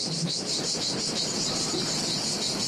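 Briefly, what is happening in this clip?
Cicadas singing.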